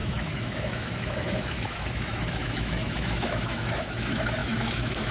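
Dockside ambience: water lapping and trickling against a moored boat's hull over a steady low hum.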